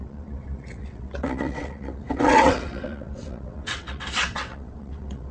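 Handling noise from the bare plastic chassis of a disassembled Oral-B electric toothbrush on a tabletop: irregular rubbing and scraping, with a sharp click near the end.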